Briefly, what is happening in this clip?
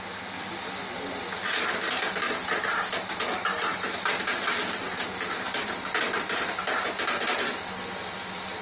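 Thick tamarind sauce with king prawns cooking in a pan over a gas flame, over a steady hiss.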